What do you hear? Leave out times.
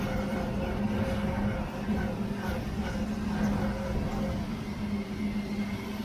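A vehicle driving at a steady speed: an engine holding one constant low hum over road noise.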